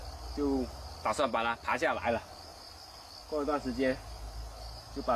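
Steady high-pitched chirring of crickets, under a man's voice speaking in several short phrases.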